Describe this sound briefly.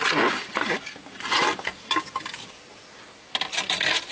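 Corrugated roofing sheets being handled and laid on a small wooden-post frame.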